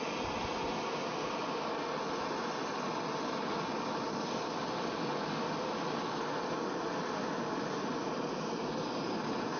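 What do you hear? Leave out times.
Hand-held propane torch burning with a steady hiss.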